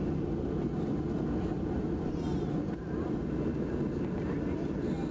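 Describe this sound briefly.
Steady, loud rumble of a jet airliner heard from inside the cabin as it taxis on the ground, with faint passenger voices in the background.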